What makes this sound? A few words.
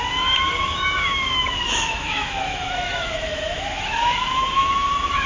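siren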